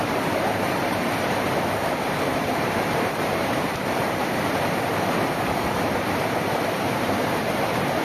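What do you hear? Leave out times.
Heavy hailstorm: hailstones and rain pelting down on the ground in a loud, steady, unbroken rush with no letup.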